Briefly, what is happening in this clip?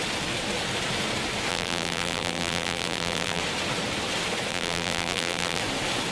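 Heavy rain on a moving car, heard from inside the cabin: a steady hiss of rain on the roof and windscreen mixed with tyres on the wet road.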